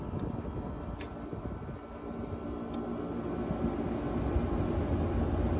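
A 2006 GE 6000 BTU window air conditioner, built by LG, running with a steady rush of air from its blower fan that grows louder from about two seconds in as the fan is turned up toward high speed. Two short clicks are heard near the start. The owner suspects that the fan runs too slow on its lower speeds and that the evaporator coil has iced up.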